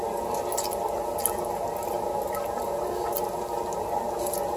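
Citrus tahini sauce simmering in a cast iron skillet with chicken thighs and green beans: faint bubbling and scattered light pops over a steady hum.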